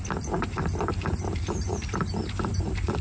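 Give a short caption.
Stone roller worked back and forth on a flat grinding stone, crushing tomatoes and spices into a wet masala.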